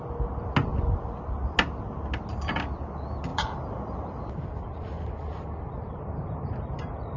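Dishes and cookware being set down and shifted on a glass tabletop: a handful of short, sharp clinks and knocks, grouped around the middle, with one more near the end.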